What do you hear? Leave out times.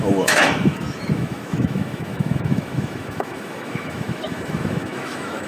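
Handling noises of a brass valve fitting being worked by hand and with pliers: low rubbing and scraping with scattered metal clicks.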